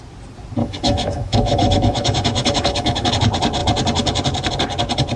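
A scratch-off tool rubbing at a holographic scratch-off circle on a paper savings-challenge sheet, in rapid back-and-forth scratching strokes that start about a second in, wearing the coating off to reveal the number beneath.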